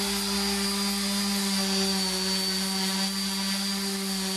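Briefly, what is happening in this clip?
Milwaukee random orbital sander starting up and running steadily while sanding filler off a wooden newel post.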